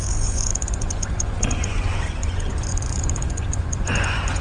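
Spinning reel being cranked to bring in a hooked flounder, a fast run of fine clicks from the reel, over a steady low rumble. Two short rushing noises come about one and a half seconds in and again near the end.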